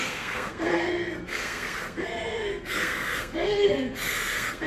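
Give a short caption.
A child voicing the wolf, huffing and puffing into the microphone.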